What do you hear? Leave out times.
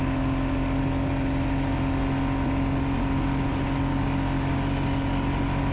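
Polaris Sportsman 570 ATV's single-cylinder four-stroke engine running at a steady, unchanging pitch while the quad cruises along.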